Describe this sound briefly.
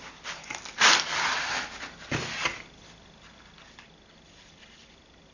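Small clicks of chewing a mouthful of mushroom and cheese pizza.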